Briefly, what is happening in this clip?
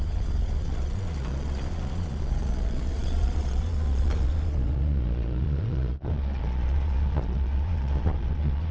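Open 1955 Willys Jeep CJ5 being driven, its engine running with road and wind noise.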